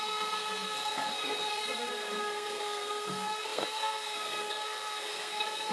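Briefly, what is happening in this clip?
Electric hand mixer running at a steady high whine, beating egg yolks into stiffly whipped egg whites, with a few short knocks of the beaters against the bowl.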